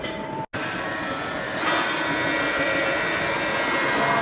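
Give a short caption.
Straight seam grinding machine grinding the welded seam of a steel sink sheet.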